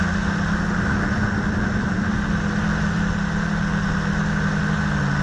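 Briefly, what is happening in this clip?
Multirotor drone's motors and propellers humming steadily, picked up by the camera on board. Several close pitches drift up and down as the motors change speed.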